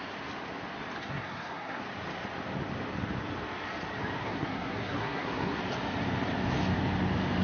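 An engine running with a low steady hum over background noise, growing louder from about two and a half seconds in. A few light clicks come near the end.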